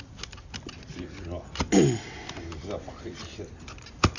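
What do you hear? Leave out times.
Large flat steel hoof-paring blade shaving horn from a donkey's hoof: a series of short scraping cuts and clicks.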